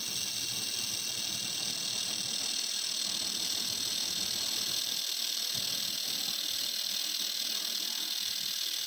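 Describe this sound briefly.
Handheld laser welding head with wire feed welding a steel corner seam: a steady, even hiss of the weld, starting abruptly as the laser fires.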